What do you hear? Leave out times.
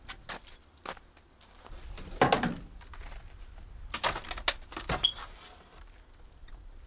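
A snowboard and gear being handled against the back of a pickup truck camper: a run of knocks, clicks and clatters.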